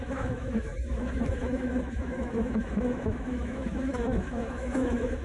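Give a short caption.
A cluster of honeybees humming inside a box hive, a steady low drone with the sharper buzz of single bees close to the microphone.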